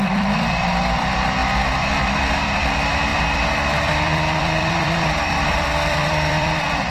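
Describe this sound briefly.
Race car engine heard from inside the cockpit as the car laps a dirt track, its revs dipping and climbing again and again as the driver lifts and accelerates through corners.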